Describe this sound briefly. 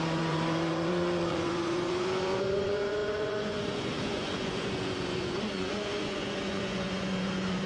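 Suzuki GSX-R sportbike's inline-four engine running under way.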